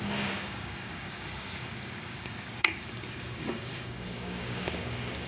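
Hands fitting a new, stiffer spring into a washing machine's drain valve, which was not closing: handling noise with one sharp click about two and a half seconds in and two softer knocks after, over a steady low background hum.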